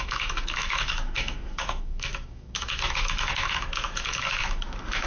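Rapid typing on a computer keyboard, fast runs of keystrokes with a short pause about two seconds in before the typing resumes.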